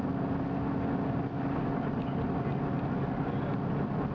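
Engine, turbo and road noise of a tuned Skoda Fabia vRS heard from inside the cabin while it is driven hard. The engine note drops, with a brief dip in loudness about one and a half seconds in.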